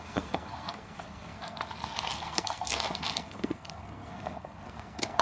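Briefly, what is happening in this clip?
Great Pyrenees chewing a small dry treat.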